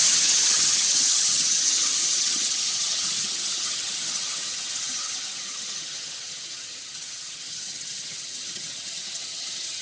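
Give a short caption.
N-gauge model electric trains running on curved double track: a high, steady rushing hiss of the small wheels and motors on the rails.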